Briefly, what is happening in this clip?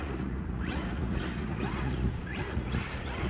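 FTX Carnage 2.0 radio-controlled monster truck's electric motor whining.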